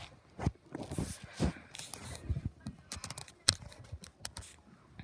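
Rustling, scraping and clicking handling noises from things being handled up close, with a sharp knock a little before four seconds in. The noises thin out near the end.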